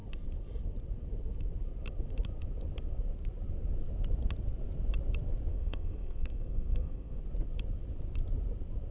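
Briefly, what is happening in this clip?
Wind rushing over the camera's microphone on a tandem paraglider in flight: a loud, steady low rumble, with scattered faint clicks throughout.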